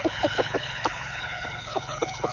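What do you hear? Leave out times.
Ayam Cemani chickens.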